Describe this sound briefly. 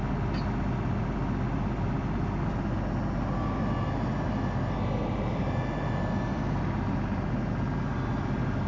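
ASV RT-40 compact track loader's diesel engine running steadily, heard from inside the operator's cab.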